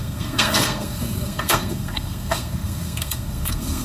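Small metal clicks and a short scrape as a key blank is fitted into the clamp jaw of a key-cutting machine. There are a few light clicks, the loudest a little before halfway.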